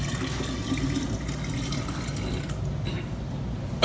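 Liquid glaze sloshing and pouring inside a ceramic vase as it is tilted and rolled to coat the inside, with a sharp knock near the end.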